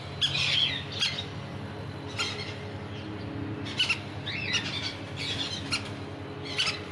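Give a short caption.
Crimson-bellied conures calling: a running series of short, sharp chirps and squawks, coming in quick clusters at times, over a low steady hum.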